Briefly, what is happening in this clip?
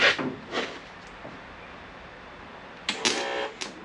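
Hammer knocks on the steel sheet metal of a car body panel, a few sharp blows spread apart.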